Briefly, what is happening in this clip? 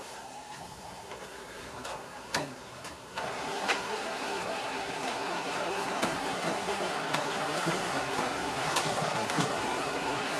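Xerox WorkCentre 7435 colour multifunction copier making two colour copies. First come a few sharp clicks and a short tone.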